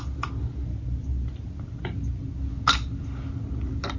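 A few faint, scattered plastic clicks and taps from a syringe and needle being handled and uncapped, with one sharper click about three seconds in and two more near the end, over a low steady room hum.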